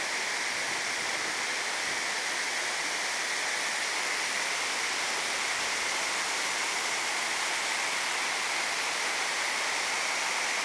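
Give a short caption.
Cascading waterfall, water tumbling down many small falls over moss-covered rock: a steady, unbroken rush.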